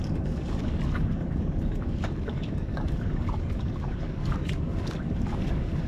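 Steady low rumble of wind and water noise on a small fishing boat at sea, with scattered small clicks and splashes.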